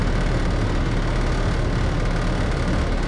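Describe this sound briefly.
Class 33 diesel locomotive's Sulzer eight-cylinder engine running steadily, heard from inside the cab.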